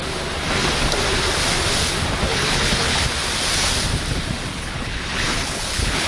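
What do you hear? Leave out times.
Chevrolet Silverado driving along a muddy trail, heard through a camera mounted on the truck as loud rushing noise.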